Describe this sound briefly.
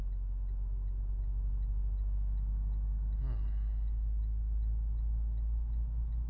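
Semi-truck diesel engine running steadily.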